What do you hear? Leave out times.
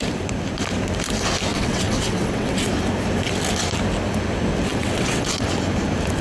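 Scraping and crinkling of hand work on a fiberglass patch: a plastic spreader and a small blade worked over resin-wet glass cloth and masking tape, with scattered light clicks over a steady hiss.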